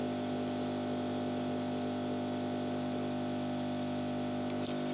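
Steady electrical hum made of several even, unchanging tones, with a few faint clicks near the end.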